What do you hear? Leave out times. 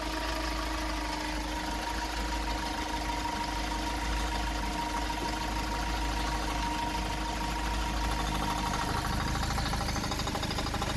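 A Kia Bongo III truck's diesel engine idling steadily.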